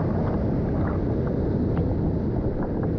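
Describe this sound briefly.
Whitewater rapids of a river in high flow: a loud, steady rushing of churning water.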